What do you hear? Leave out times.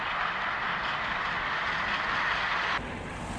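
SNCF 141 R steam locomotive working its passenger train past, a steady rushing noise of exhaust and rolling stock that grows louder as it nears.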